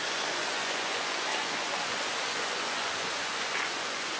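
Steady rushing noise of wind and sea, with two short clicks, one about one and a half seconds in and one near the end.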